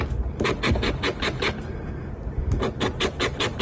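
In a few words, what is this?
scratch-off ticket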